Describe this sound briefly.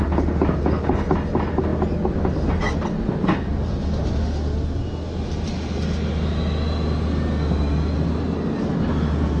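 Volvo excavator's diesel engine running steadily under load, with frequent clanks and knocks as the machine works, racking citrus trees.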